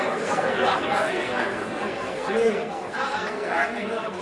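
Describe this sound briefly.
Crowd of many people chattering, a continuous blend of overlapping indistinct voices with no single speaker standing out.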